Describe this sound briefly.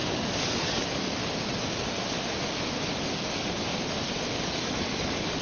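Water pouring through the open sluice gates of the Rance tidal barrage: a loud, steady rush of churning white water.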